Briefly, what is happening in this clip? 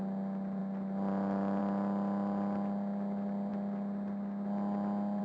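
Nissan 370Z Nismo's 3.7-litre V6 heard from inside the cabin under varying throttle on track, over a steady low drone. The engine note steps up and down in loudness a few times.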